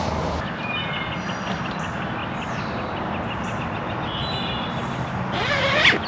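Birds singing in the early-morning chorus: many short high chirps and trills, with two louder sliding calls near the end.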